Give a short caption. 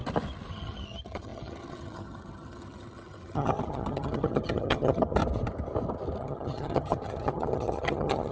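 Skateboard wheels rolling over rough, cracked concrete, with sharp clacks of the board popping and landing and the trucks grinding along a concrete ledge.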